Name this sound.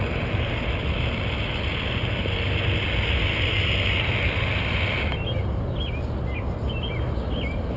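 spray foam can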